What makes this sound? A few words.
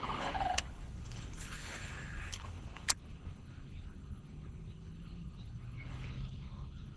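goose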